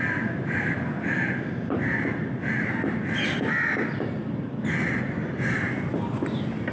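Crows cawing over and over, in runs of short calls about two a second, with a few faint ticks between them.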